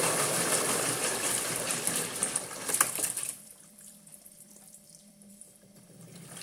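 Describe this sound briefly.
An LG direct-drive front-loading washing machine turning its drum of wet towels: a steady motor hum under the sloshing, flopping and clicking of the tumbling load.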